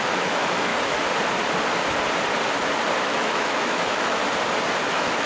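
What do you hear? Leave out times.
The North Fork Quinault River flowing over a gravel bar.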